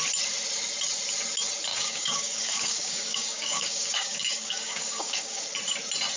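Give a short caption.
Sliced onions sizzling in hot oil in a pot while a steel ladle stirs them, clicking and scraping against the pot many times. The sizzle slowly dies down.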